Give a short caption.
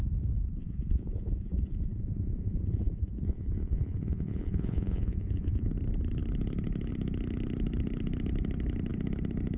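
Engine and propeller of a large radio-controlled aerobatic plane running at low throttle as it taxis in on the ground.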